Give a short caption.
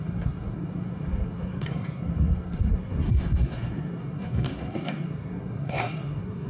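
Knife and fork scraping and clinking against a plate while cutting a fried egg.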